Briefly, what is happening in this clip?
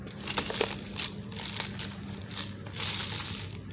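Dry, grainy sand-cement chunks crumbled by hand, the crumbs and powder trickling onto a paper liner in a plastic basin in irregular crackly, hissing runs.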